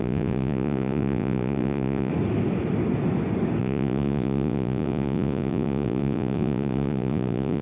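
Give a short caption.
Metro train running, a steady even noise of the moving car.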